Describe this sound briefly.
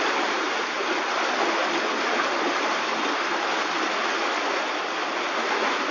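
An even, unbroken rushing noise like running water, with no distinct events in it.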